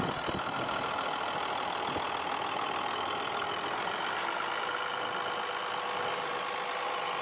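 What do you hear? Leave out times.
International DT466 inline-six diesel engine idling steadily, heard up close at the open engine bay, with steady high whining tones over the engine note.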